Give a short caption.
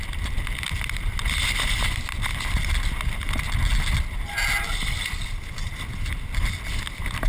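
Mountain bike descending a rough, wet gravel trail, heard through a GoPro: a steady low rumble of wind and tyres on the track, with frequent rattles and knocks from the bike jolting over stones.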